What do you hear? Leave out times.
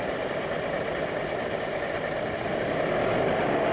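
Road traffic noise heard from a motorcycle following a bus at low speed, with engines running.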